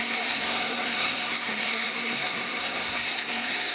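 Countertop blender running at a steady speed, grinding red chillies, shallots, garlic and other whole spices with a little water into a smooth paste.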